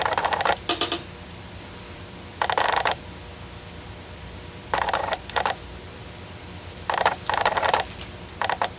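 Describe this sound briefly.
Short bursts of crinkly rustling handling noise, about a dozen.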